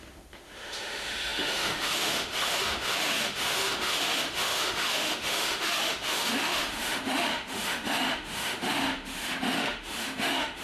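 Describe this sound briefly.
Handsaw cutting through a thick laminated oak countertop, splitting it down its length in a fast, steady rhythm of push-and-pull strokes.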